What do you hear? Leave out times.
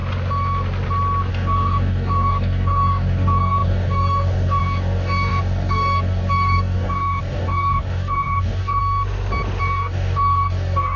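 JCB 8018 mini excavator's diesel engine running steadily.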